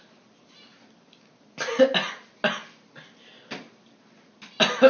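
A young man coughing in short, sharp bouts: three coughs about two seconds in, a smaller one after, and another burst near the end, coughing on a chili-spiced snack.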